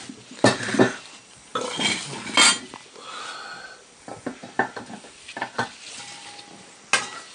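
Dishes and cutlery being handled on a table: a string of knocks and clinks, the loudest about two and a half seconds in, then lighter ticks.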